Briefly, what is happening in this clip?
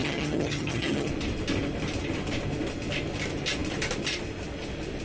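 Train running along the track.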